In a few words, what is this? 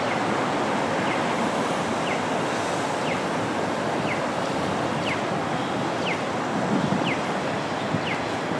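ambient noise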